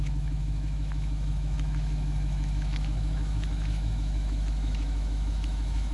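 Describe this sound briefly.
Lexus SC430's 4.3-litre V8 idling steadily, a low even hum that holds its pitch with no revving.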